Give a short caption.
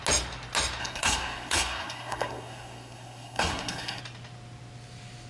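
Dead-blow mallet striking the pump assembly during a rebuild.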